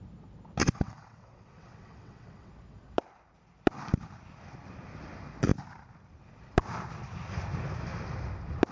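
Aerial fireworks being fired: about nine sharp bangs at uneven intervals, several coming in quick pairs, over a steady low rumbling background.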